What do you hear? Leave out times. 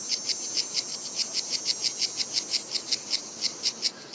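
Cicada singing.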